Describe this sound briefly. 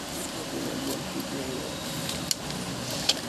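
Handling noise from an old valve radio's cabinet and chassis being moved about by hand.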